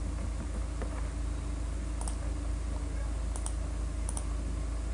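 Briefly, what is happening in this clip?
Irregular, scattered clicks of a computer mouse over a low steady hum.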